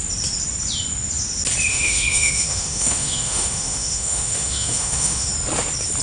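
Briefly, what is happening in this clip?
Tropical forest insects droning with a steady high whine, joined by a repeating series of short falling chirps.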